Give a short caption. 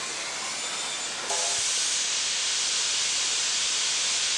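Ex-South Australian Railways broad-gauge steam locomotive working a train, heard close behind its tender: loud, steady hissing of steam and exhaust. The level drops and jumps abruptly several times.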